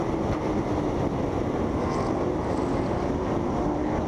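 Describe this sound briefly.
Oval-track race car's engine at racing speed, heard on board over heavy wind and road rush. The pitch climbs and drops in repeated waves as the car accelerates and lifts.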